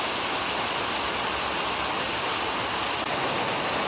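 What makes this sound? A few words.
flowing water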